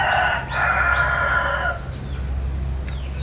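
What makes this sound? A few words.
rooster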